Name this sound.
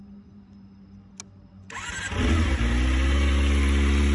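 motorcycle engine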